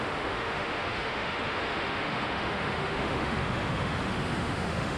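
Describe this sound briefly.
Heavy ocean surf breaking and washing over a pebble beach, a continuous rush that swells and ebbs as the waves come in and drain back.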